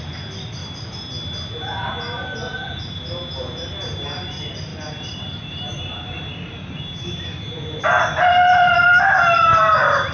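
A rooster crows once, a single call of about two seconds about two-thirds of the way through, falling at the end. Steady high insect chirping runs underneath.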